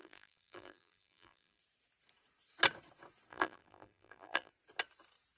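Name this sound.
pliers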